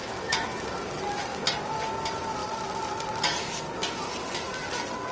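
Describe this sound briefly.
Ham slice and egg-and-cabbage patty sizzling steadily on a flat-top griddle, with a handful of sharp clicks of metal tongs tapping the griddle as the ham is picked up and moved.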